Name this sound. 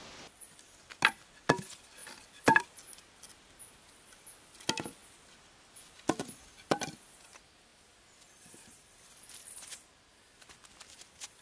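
handsaw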